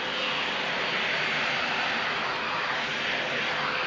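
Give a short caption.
FCM Soteco commercial vacuum cleaner running steadily as its hard-floor tool is pushed across laminate flooring: a continuous rushing hiss of suction with a thin steady whine underneath.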